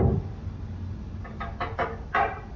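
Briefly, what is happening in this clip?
Light knocks and clatters of objects being handled and set down, seven or eight short separate sounds with quiet between them.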